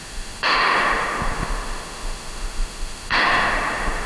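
Two sudden sharp sounds, the first a little over half a second in and the second, crisper one near the end, each fading away over about a second.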